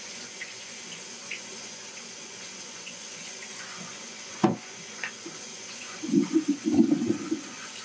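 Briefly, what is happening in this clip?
Kitchen tap water running into a steel sink over live snails in a stainless colander, with a few sharp clicks and knocks of shells as hands rub them. After a short break and some brief scraping sounds, the tap runs louder and steadily into a plastic bowl of snails.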